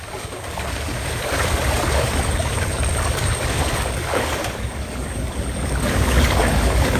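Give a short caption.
Shallow, fast-flowing stream rushing and splashing, with the sloshing of legs wading through the water.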